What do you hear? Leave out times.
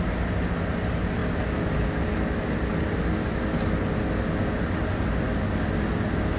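Ready-mix concrete mixer truck's diesel engine running steadily, a loud constant noise with a low rumble.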